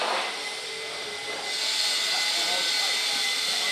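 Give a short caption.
Busy-hall chatter with scattered knocks.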